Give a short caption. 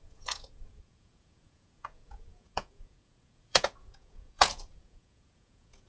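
Plastic clicks and snaps as the Packard Bell EasyNote TJ74 laptop's plastic cover is prised off its clips.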